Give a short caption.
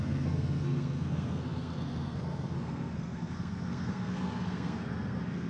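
Heavy construction machinery engines running in a steady low rumble.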